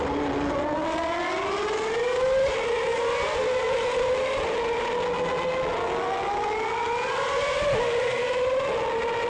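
2011 Formula One cars' 2.4-litre V8 engines accelerating past at high revs, one car after another. The pitch climbs repeatedly, and there is a sudden drop at each upshift, twice in the second half.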